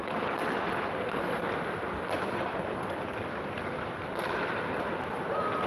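Ice hockey play: about five sharp, irregularly spaced clacks of sticks and puck striking in a reverberant rink, over a steady hiss of skating and arena noise.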